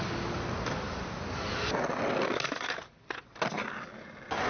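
Skateboard wheels rolling over concrete and stone, with sharp clacks of the board about two and a half and three and a half seconds in and rolling again near the end, ending in another clack.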